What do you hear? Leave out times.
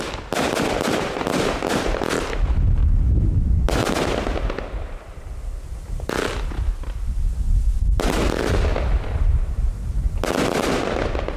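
Consumer firework compound cake firing a rapid sequence of shots, each a sharp bang trailing off in a fading hiss.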